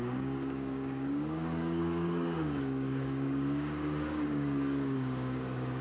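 Jet ski engine running at speed, its steady drone rising in pitch about one and a half seconds in, dropping back a second later and rising again near the end with the throttle, over a rush of wind and water.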